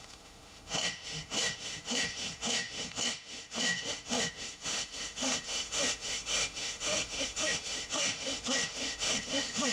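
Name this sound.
hand saw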